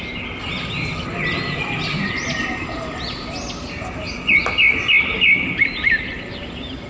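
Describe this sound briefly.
Birds singing.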